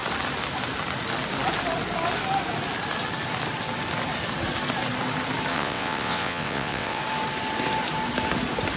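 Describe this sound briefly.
Steady rain falling on wet city paving, an even hiss throughout.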